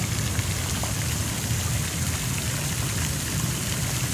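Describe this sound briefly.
Many small fountain jets spraying into a shallow pond, the water splashing steadily onto its surface.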